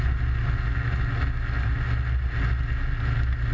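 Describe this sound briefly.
Aventura amphibious ultralight's engine running steadily at high power as the aircraft lifts off the water and climbs, a continuous drone with no change in pitch.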